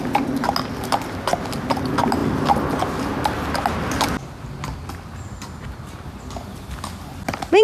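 A horse's hooves clip-clopping at a walk on an asphalt road, sharp irregular clicks several times a second. The hoofbeats turn fainter about four and a half seconds in.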